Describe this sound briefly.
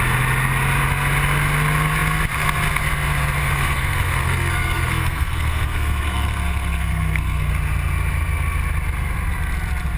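Motorcycle engine heard from onboard over a steady rush of wind.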